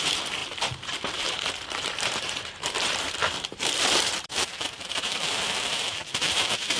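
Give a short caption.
Clear plastic wrapping rustling and crinkling as a new keyboard keybed is unwrapped and handled, with crackles and light knocks of the plastic keys.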